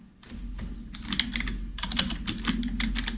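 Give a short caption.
Computer keyboard typing in quick runs of key clicks, broken by short pauses.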